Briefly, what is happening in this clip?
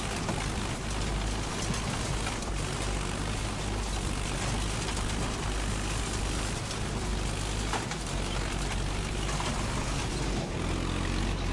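Mahindra Arjun 555 DI tractor's four-cylinder diesel engine running steadily under load while a Shaktiman 6-foot rotavator's blades churn through dry soil.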